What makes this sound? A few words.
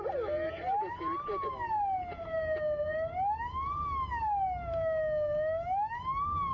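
siren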